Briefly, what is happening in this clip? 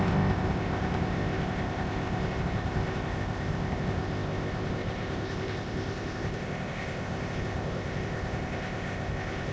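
Electric motor and propeller of an S800 FPV flying wing running at a steady throttle: a constant whine over rushing air, heard from on board.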